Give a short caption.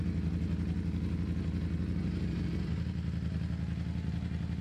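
2022 Ducati Streetfighter V4S's 1103 cc V4 engine running at low revs while cruising, its note changing abruptly a few times as the throttle and gears change.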